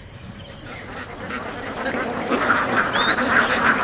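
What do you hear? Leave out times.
Live fish splashing and thrashing briefly in a basin of water.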